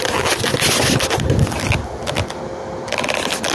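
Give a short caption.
Handling noise: light rustling and small clicks of fingers and the phone being moved about. The noise comes in two spells.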